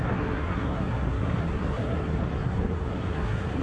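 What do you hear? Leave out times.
Steady wind rush buffeting the microphone of a moving Kymco scooter, with the scooter's engine and road noise underneath.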